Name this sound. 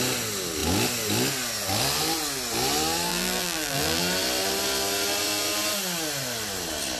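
chainsaw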